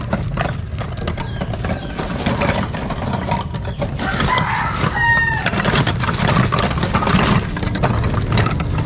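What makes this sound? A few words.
rooster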